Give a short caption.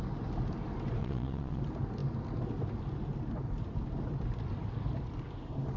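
Steady low road and tyre rumble inside a small car's cabin on a wet motorway, with rain hitting the windscreen.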